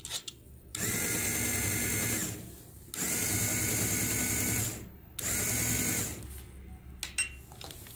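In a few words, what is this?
electric motor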